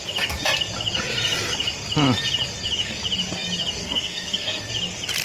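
Crickets chirping steadily in short, evenly repeated high chirps, with a couple of sharp clicks and a brief falling vocal sound about one and a half seconds in.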